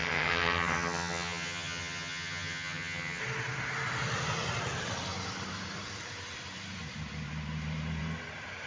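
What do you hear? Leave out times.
Solaris Urbino city bus driving past on a wet road.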